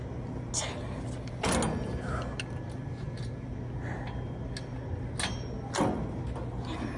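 Gym cable machine clanking: two sharp knocks about four seconds apart, with a smaller one just before the second, as the bar is worked. A steady low hum runs underneath.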